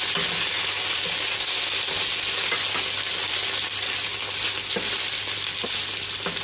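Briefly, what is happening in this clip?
A noodle omelette of instant noodles and egg sizzling in oil in a stainless steel frying pan, with a wooden spatula scraping and tapping the pan now and then.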